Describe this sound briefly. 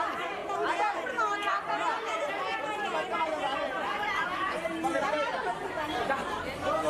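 Lively crowd chatter: many women's voices talking and calling out at once, overlapping continuously.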